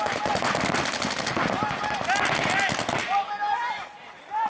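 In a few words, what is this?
paintball gun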